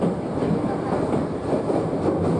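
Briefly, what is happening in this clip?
Chichibu Railway 7500 series electric train running at speed, heard from inside the passenger car: a steady rumble of wheels on rails with occasional clicks over rail joints.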